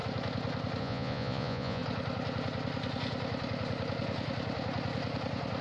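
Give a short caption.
Engine of a small concrete mixer truck running steadily while its drum turns and discharges concrete.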